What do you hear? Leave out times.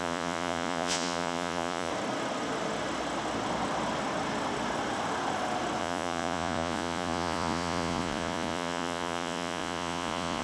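Downtown street traffic at an intersection: a steady hum of passing and waiting vehicles.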